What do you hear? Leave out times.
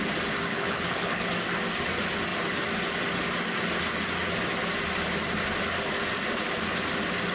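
Aquaponics system running: a steady rush of moving water over a low electric pump hum.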